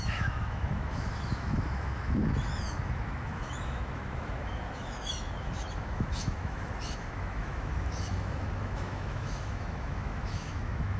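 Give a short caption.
Birds calling in the open: a few quick descending chirp series and scattered short high calls, over a steady low rumble.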